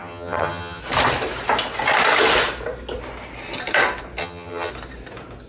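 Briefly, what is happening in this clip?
A wooden loom being worked.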